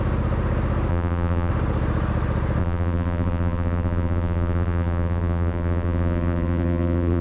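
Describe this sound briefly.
Honda CRF1100L Africa Twin's parallel-twin engine running steadily under way through shallow floodwater.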